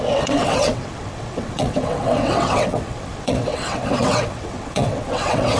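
Hand file rasping across the end of a metal strip clamped in a jeweler's miter jig vise, filing it flat against the jig: about four strokes, each opening with a sharp click.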